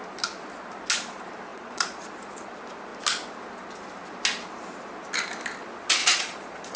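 BoomCo Smart Stick foam darts pulled one by one off a plastic shield target, each giving a sharp click, about one a second, then several quicker clicks near the end as the last darts are gathered.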